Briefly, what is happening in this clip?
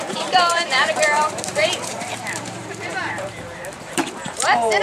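Hoofbeats of a horse ridden across a sand show-jumping arena, with people talking nearby over them.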